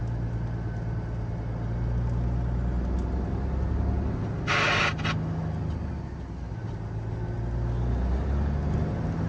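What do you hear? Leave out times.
Diesel engine of a Peterbilt 379 semi truck heard from inside the cab, pulling through the gears as the truck gets under way, its pitch climbing and dropping away with each upshift.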